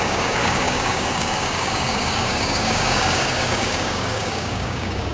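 Car running: a steady low engine hum under an even rush of road and tyre noise.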